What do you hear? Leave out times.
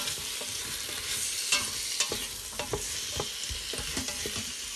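Chopped tomatoes sizzling in hot oil in an Instant Pot's stainless steel inner pot.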